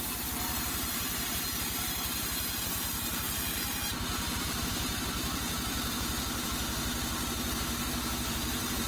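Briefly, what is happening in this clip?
Bandsaw mill running steadily while its blade saws through a soft albasia log. The steady drone carries a high sawing hiss that strengthens and drops back several times as the wood passes the blade.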